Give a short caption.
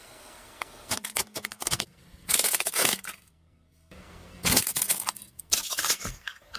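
A car tyre rolling over and crushing a series of objects: balloons in shaving foam, bags of crisps and brittle pieces. It makes a string of short cracks, pops and crunches one after another with brief pauses between.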